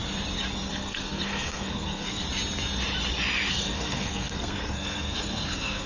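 Outdoor ambience: faint scattered bird chirps over a steady high hiss.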